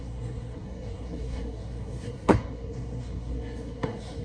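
Kitchen items being handled on a granite countertop: one sharp knock about two and a half seconds in and a lighter one near the end, over a steady low hum.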